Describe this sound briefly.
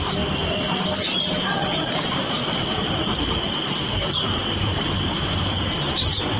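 Steady high-pitched insect drone, like cicadas or crickets, with scattered short high bird chirps and a few sharp ticks over it.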